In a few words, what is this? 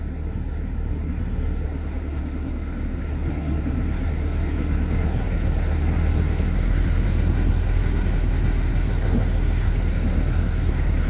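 tractor engine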